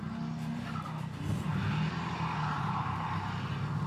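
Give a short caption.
Nissan Silvia drift cars (S14 and S15) sliding through corners on a wet track, one after another. Their engines rev hard, rising and falling with the throttle, over continuous tyre noise.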